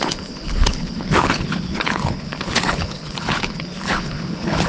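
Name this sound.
footsteps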